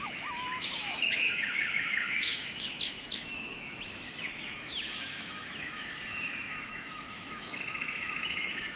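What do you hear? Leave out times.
Wild birds chirping and whistling in short overlapping calls and falling phrases, over a steady high-pitched tone.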